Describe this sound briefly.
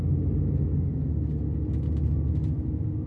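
Bus engine and road rumble heard from inside the passenger cabin while under way, the engine's pitch drifting up and down as the bus changes speed.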